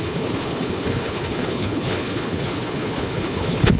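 Steady, even hiss with no distinct event in it: the background noise of the room and recording between spoken answers.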